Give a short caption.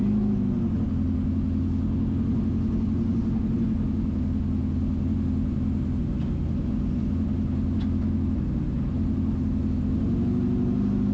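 FJ40-based trial buggy's engine heard from its open cockpit.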